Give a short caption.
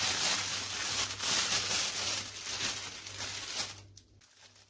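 Plastic oven bag crinkling and rustling as it is handled with a whole chicken and vegetables inside.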